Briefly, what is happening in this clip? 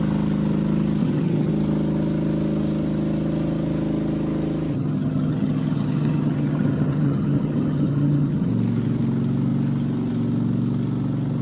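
Kohler Command 20.5 hp V-twin engine of a lawn tractor running under way.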